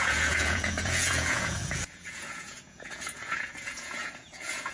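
Shell-on cashew nuts roasting in a metal pan over a gas burner, stirred with a long stick: the stick scrapes and rattles the nuts against the pan while they crackle. A loud steady rushing noise covers the first two seconds and cuts off abruptly, leaving the quieter scraping and crackling.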